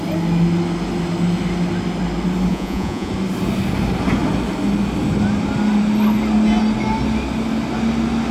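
Doppelmayr telemix detachable gondola lift running at its top station, with a cabin travelling on the haul rope into the station: a steady mechanical drone whose low hum shifts up in pitch about halfway through.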